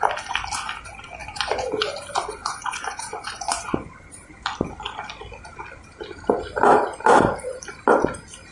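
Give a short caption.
Labrador eating cooked rice from a stainless steel bowl.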